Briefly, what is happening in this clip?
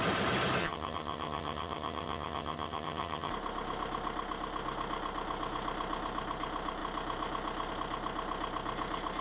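Volvo EC140 excavator's turbocharged diesel engine running steadily at idle, with an even rapid pulse, warming up after a cold start.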